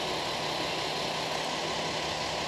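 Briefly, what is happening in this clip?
Diesel engines of a JR KiHa 40 series diesel railcar train running as the train moves past close by, with wheel and rail noise.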